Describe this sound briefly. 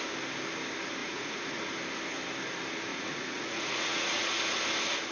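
Healthdyne Quantum PSV pressure-support ventilator running.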